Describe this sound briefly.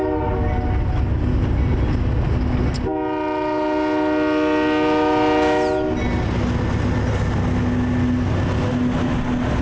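Union Pacific diesel locomotive blowing its multi-note air horn in four blasts, long, long, short, long, the standard signal for a road crossing ahead, over the steady low rumble of its engine.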